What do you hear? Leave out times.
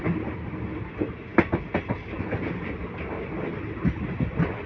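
Passenger train coaches running along the track, heard from an open coach doorway: a steady rumble of wheels on rail.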